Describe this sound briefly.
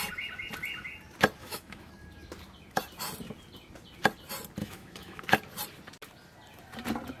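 Cleaver knocking on a thick wooden chopping board in scattered, irregular strokes as vegetables are cut.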